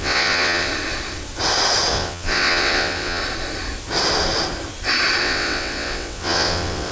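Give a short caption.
A woman breathing deeply and evenly while she holds a lunging yoga twist after a burst of quick step-ins. There are about ten breaths in a row, with longer breaths alternating with shorter ones.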